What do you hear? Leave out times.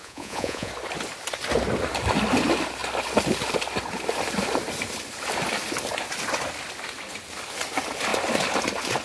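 Hunting dogs splashing through a shallow muddy creek and pushing through tall grass and reeds.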